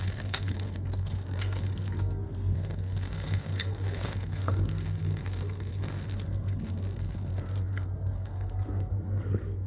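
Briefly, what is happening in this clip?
Thin plastic bakery bag crinkling around a flaky pastry as it is held and bitten, with the crisp crust crunching.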